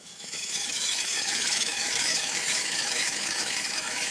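Hand ice auger being turned as it bores down through snow into the ice, its spiral blade giving a steady scraping, grinding hiss that starts about half a second in.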